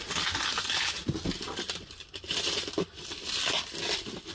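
Black plastic parcel wrapping crinkling and rustling as hands grip and pull at it, in irregular bursts with the loudest crackle a little before the end.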